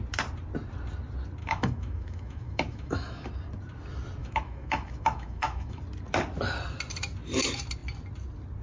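Hose clamp pliers and a spring-band hose clamp on a coolant hose, giving about a dozen irregular sharp metallic clicks and clinks, two of the loudest a little past the middle, over a low steady hum.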